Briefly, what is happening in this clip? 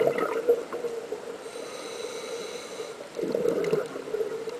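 A scuba diver breathing through a regulator, recorded underwater.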